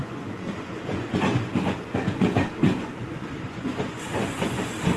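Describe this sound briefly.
Wheels of a passing container freight train clattering over rail joints in a dense, irregular rhythm.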